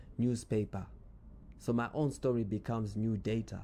The Book Cafe, Harare, Zimbabwe - Upmost, “Lost for Words…”
Ngonidzashe Tapiwa aka Upmost, “Lost for Words…”
some were broadcast in Petronella’s “Soul Tuesday” Joy FM Lusaka on 5 Dec 2012: